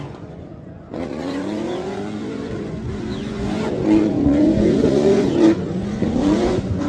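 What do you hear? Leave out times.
Drift car engine revving hard, its pitch climbing and falling with throttle and gear changes, over the loud hiss of sliding tires.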